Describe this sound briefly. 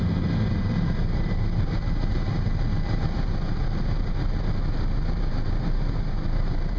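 Helicopter engine and rotor noise heard from inside the passenger cabin in flight: a steady low drone with a thin high tone above it.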